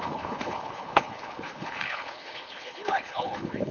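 Outdoor ambience of a small group walking, with footsteps and indistinct voices. There is a sharp click about a second in.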